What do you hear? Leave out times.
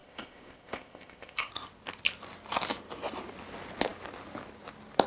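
Person chewing a cream-filled laminated pastry (saengkeurim pandoro).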